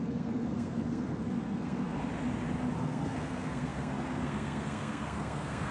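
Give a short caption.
U6 metro train crossing a steel truss bridge overhead.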